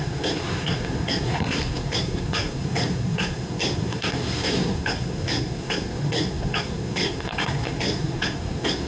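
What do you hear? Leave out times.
An 1850 J&A Jump eight-inch drop dial wall regulator ticking steadily, the even beat of its fusee movement's half-deadbeat escapement.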